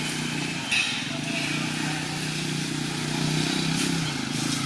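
An engine running steadily, a low even hum, with two or three short high chirps in the first two seconds.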